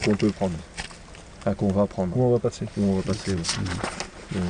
Préparation au martelage ONF - Réserve Naturelle du Massif du Ventron, France
Consigne de l'ONF avant martelage des parcelles 46 & 47 de la réserve naturelle du grand ventron.
Cornimont, France, 25 October 2012, 08:02